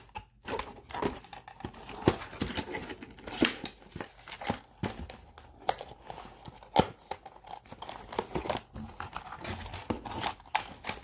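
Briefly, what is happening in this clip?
Hands handling packaging and toy parts in a cardboard box: rustling and crinkling of plastic wrap and paper, with irregular small clicks and knocks as pieces are moved.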